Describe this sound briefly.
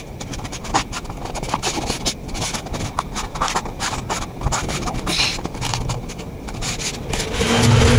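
Paper rustling and crinkling as a sheet of origami paper is folded and creased by hand: scattered small crackles and rubs.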